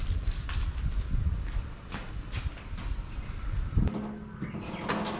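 Footsteps on a concrete floor, with wind buffeting the microphone in low rumbles. About three and a half seconds in, a steady low hum begins.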